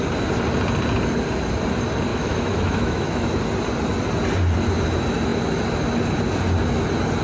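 Solidboard laminating machine running steadily, a continuous mechanical hum of its motors, rollers and conveyors, with a dull low thump about halfway through and again two seconds later.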